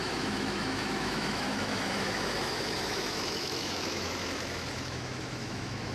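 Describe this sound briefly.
Vintage farm tractors driving past one after another, their engines running with a low, steady note that grows and fades as each one passes.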